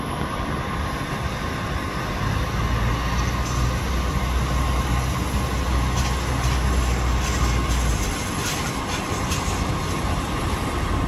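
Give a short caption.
Jet engine noise of an ANA Boeing 787-9 airliner rolling along the runway after touchdown.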